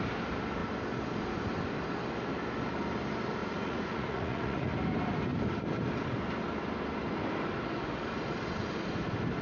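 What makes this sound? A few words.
engine rumble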